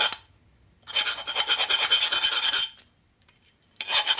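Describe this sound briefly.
Flat hand file deburring the edge of a square metal tube, rasping strokes that come in bursts with short pauses between them, some quick and short.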